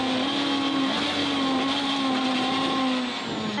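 Ford Fiesta rear-wheel-drive rally car's engine heard from inside the cabin, held at steady high revs in sixth gear. Near the end the revs fall away as the car slows for a chicane.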